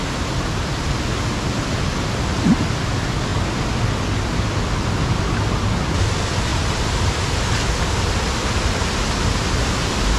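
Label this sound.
waterfall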